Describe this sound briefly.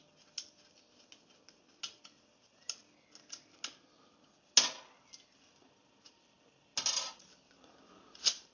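Hand tools and a steel welder earth clamp clicking and clinking as the clamp is worked off its ground cable.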